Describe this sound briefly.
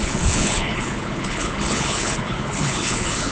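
Homemade PVC-pipe mini grinder running, with a thin metal strip held against its wheel: a grinding hiss that comes and goes several times as the strip touches and lifts off.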